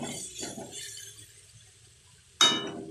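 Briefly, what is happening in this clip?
Metal spatula clinking and scraping against a steel kadai while stir-frying noodles.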